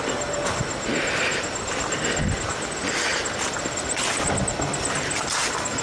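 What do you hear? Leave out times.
Footsteps on a sandy trail covered in dry leaves, going on at a walking pace.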